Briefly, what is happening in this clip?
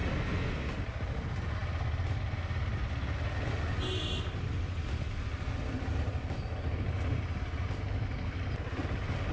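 KTM 390 Adventure's single-cylinder engine running steadily as the motorcycle is ridden slowly along a street.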